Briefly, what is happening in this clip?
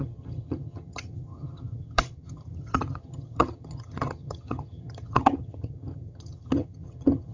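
Baked clay pot pieces being bitten and chewed close to the microphone.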